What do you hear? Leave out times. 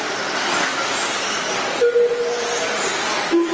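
A field of electric modified RC buggies racing on a dirt track: a dense whirr of brushless motors, gears and tyres, with high whines that rise and fall as the cars throttle.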